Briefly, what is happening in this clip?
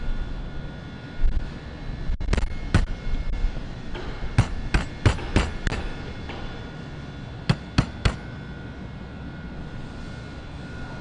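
Hammer blows on a steel punch held upright in the top of a wooden hand-plane body.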